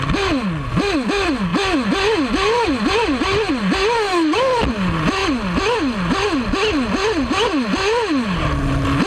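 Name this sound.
nitro engine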